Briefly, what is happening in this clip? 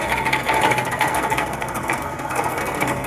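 Vertical bandsaw running with a steady motor hum while its blade cuts the mounting post off the back of a car emblem.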